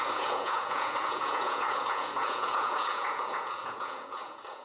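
Small audience applauding, dense hand clapping that fades away near the end.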